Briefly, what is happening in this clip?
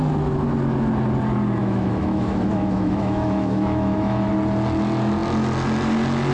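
SK Modified race car's small-block V8 heard from inside the cockpit at racing speed.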